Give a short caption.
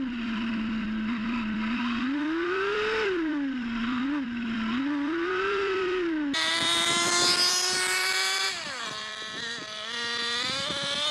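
Small nitro glow engine of a 1/16 scale RC car revving up and down as it drives, its pitch rising and falling over and over. Heard first from the roadside.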